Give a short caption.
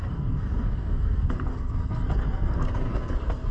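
Mountain bike descending a dirt trail at speed: wind rushing over the camera microphone, with tyres rolling on loose dirt and gravel and the bike rattling over the bumps.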